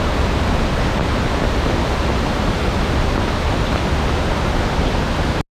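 Steady rushing of falling water, a dense even hiss with a deep rumble underneath; it cuts off abruptly near the end.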